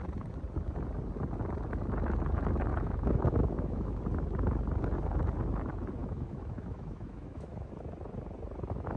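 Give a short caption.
1988 Casablanca Spirit of Saturn ceiling fan running, its blades' downdraft buffeting the microphone in a loud, low rush of air.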